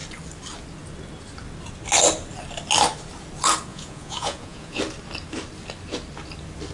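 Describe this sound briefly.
Crunching bites into crisp soya katori shells.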